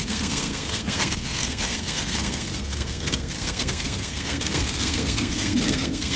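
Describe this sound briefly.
Dead grass crackling and rustling as it is twisted and rolled between the hands into a bird's nest tinder bundle, a steady run of fine crackles.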